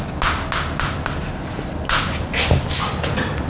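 Chalk writing on a blackboard: faint scratching strokes broken by about half a dozen sharp taps as the chalk strikes the board.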